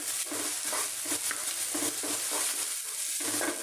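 Chopped onion, garlic and chillies sizzling in a little hot oil in a wok, with a wooden spatula stirring and scraping them in quick repeated strokes, two to three a second.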